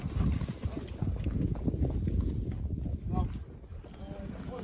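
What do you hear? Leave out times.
Beef cows mooing.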